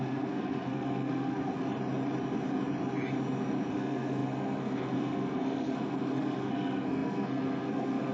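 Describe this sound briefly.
Light propeller aircraft's engine heard from inside the cockpit, a steady drone on final approach.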